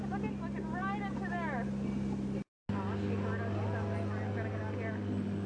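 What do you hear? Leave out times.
Tour boat's motor running with a steady low hum.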